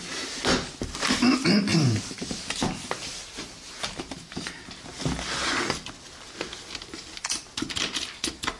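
Handling noise of a small wooden phone clamp: wood knocking and scraping as a phone is pushed into it and a wing nut is turned, with scattered clicks and taps and a run of quick small clicks near the end. A short falling squeak comes about a second in.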